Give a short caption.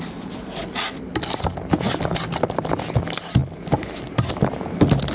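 Plastic wrapping crinkling and tearing as trading-card packaging is unwrapped by hand, with irregular clicks and knocks from hard card boxes and cases being handled.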